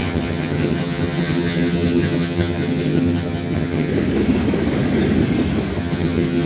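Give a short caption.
Freight cars (autoracks, tank cars, covered hoppers and boxcars) rolling past close by.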